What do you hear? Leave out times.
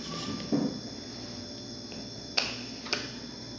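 Steady high-pitched insect trilling, like crickets, broken by a few sharp clicks.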